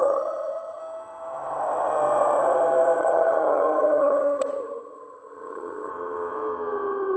Sound effects > Animals
CREAHmn Werewolf Howl, Single Nicholas Judy TDC
A single werewolf howl.
Blue-brand, Blue-Snowball, coyote, dog, echo, halloween, horror, howl, single, werewolf, wolf